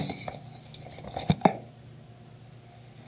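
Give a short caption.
Handling noise as the phone and earphone mic cable are moved about.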